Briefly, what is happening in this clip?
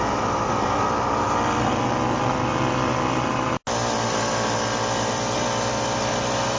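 1967 Ski-Doo Olympique's 250 cc single-cylinder two-stroke engine running as the sled travels along the trail.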